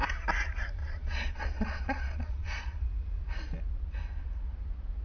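A woman laughing in a run of breathy bursts and gasps that trail off about four and a half seconds in.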